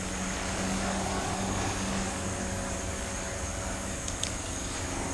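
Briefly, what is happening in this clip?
Steady low background hum.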